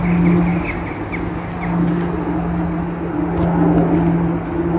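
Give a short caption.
A vehicle running with a steady low hum over a bed of noise.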